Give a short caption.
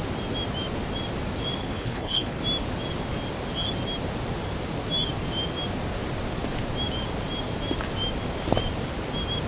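Night ambience of crickets chirping in a steady, even rhythm.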